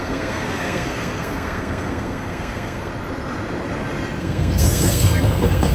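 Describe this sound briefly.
Double-stack intermodal freight train rolling past, its wheels clacking over the rails.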